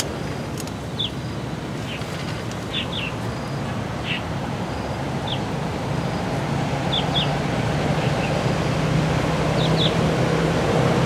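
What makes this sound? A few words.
engine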